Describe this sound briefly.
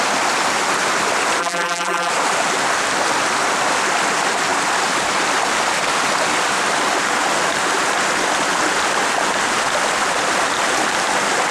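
Shallow rocky stream running over boulders and stones in small white-water riffles: a steady, unbroken rush of water.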